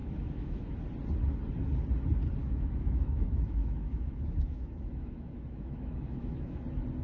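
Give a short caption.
Road noise inside a moving car's cabin: a steady low rumble of tyres and engine at highway speed, swelling a little louder a couple of times.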